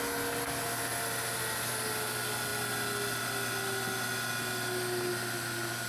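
Internal-grinding (ID) spindle of a Chevalier CGP-816 CNC cylindrical grinder running free, a steady high-speed whine over the machine's hum. One tone slowly drifts lower in pitch, and there is a small click about half a second in.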